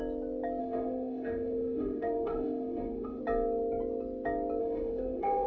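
Chime tones struck one after another, each ringing on and overlapping the next, with a stronger stroke about once a second.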